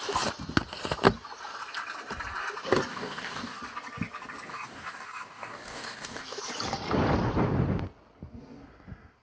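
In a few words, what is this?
water tap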